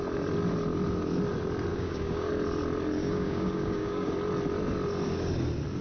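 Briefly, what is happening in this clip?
Small ATV engines running steadily at riding speed, the nearest one being the following quad that carries the microphone.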